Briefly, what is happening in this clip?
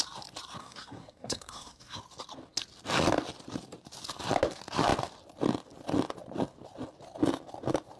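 Close-miked biting and chewing of packed freezer frost.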